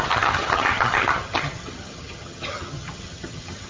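Scattered audience applause, a short round of handclaps that thins out after about a second and a half, leaving a few stray claps.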